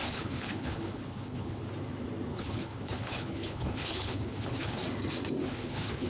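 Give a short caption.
Gloved hands scraping and scrubbing the paint off plastic motorcycle side panels: quiet, irregular scratchy strokes.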